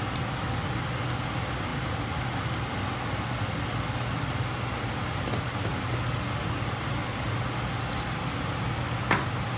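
Steady low mechanical hum running evenly throughout, with a few faint clicks of wire strippers working copper wire, the sharpest one near the end.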